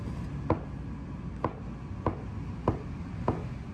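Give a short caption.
Steady low hum with a few scattered light knocks.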